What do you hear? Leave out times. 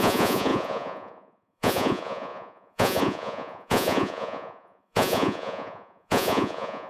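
Daniel Defense Mk18 pistol, a 10.3-inch-barrelled 5.56 AR, fired semi-automatically with XM193 ammunition: a string of about thirty sharp shots, some single and some in quick doubles, each trailing off briefly.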